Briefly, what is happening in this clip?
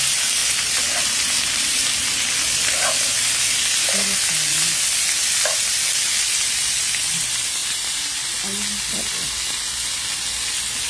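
Onions, sweet peppers and chicken sizzling steadily in a frying pan over a wood fire, with metal tongs stirring and clicking against the pan a few times.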